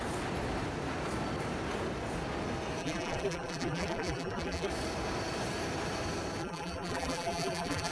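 New York City subway train passing close alongside an elevated platform: a steady, loud rumble of steel wheels on the rails with clicks over the rail joints. From about two and a half seconds in, a thin, high wheel squeal joins in.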